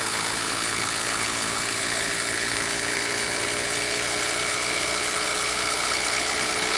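HILTI 12 V brushless impact driver hammering continuously while driving a long TimberLOK structural wood screw into a log round: a steady, even buzzing rattle that cuts off abruptly near the end.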